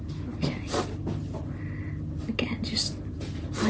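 Fine-tipped pen scratching on paper in several short strokes as small shapes are drawn in, over a low steady hum.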